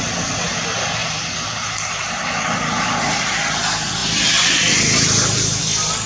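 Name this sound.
vehicle engine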